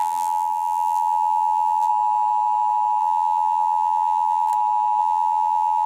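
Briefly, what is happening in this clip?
Emergency Alert System two-tone attention signal (853 and 960 Hz together) played steadily through a portable radio's speaker. It announces the statewide required monthly test.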